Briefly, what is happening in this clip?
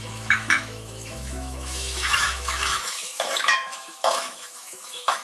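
Ground green masala and turmeric sizzling in hot oil in a metal pot while being stirred, a steel ladle scraping and clinking against the pot several times.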